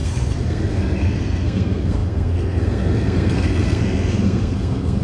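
CSX intermodal freight train rolling past, a loud, steady noise of wheels and cars on the rails.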